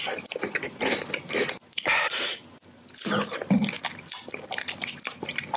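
Close-miked wet mouth sounds of eating: chewing and sucking with quick lip smacks and tongue clicks. A couple of louder, hissy slurping stretches come about one and a half and three seconds in, with a short lull between them.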